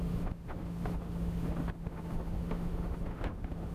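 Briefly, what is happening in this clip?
Mastercraft ProStar 190 ski boat running at speed: the inboard engine's steady drone under rushing water from the wake and wind buffeting the microphone.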